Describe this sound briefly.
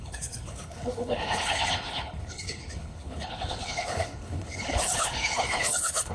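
Young goat kids bleating over and over, high quavering calls from several animals.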